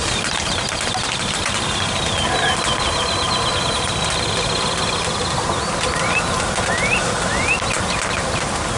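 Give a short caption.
Spring field ambience: distant songbirds calling, with short chirping glides and thin steady trills, over a faint outdoor hum and scattered sharp clicks.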